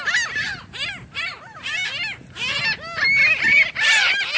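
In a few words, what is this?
gull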